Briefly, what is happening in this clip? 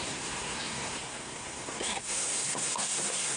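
Onions and garlic sizzling in hot olive oil in a wok, with short clicks and scrapes of a spatula stirring them. The sizzle starts and stops several times.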